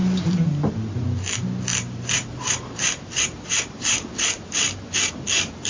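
Ever Ready Streamline single-edge safety razor scraping lathered stubble under the nose in short, quick strokes. The strokes begin about one and a half seconds in and come evenly, about three a second, each a crisp rasp of the blade cutting whiskers.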